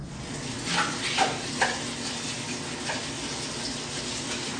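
Water running steadily into a kitchen sink, with a few light clinks of dishes being handled.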